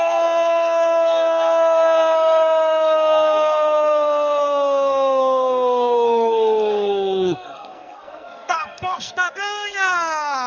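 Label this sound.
commentator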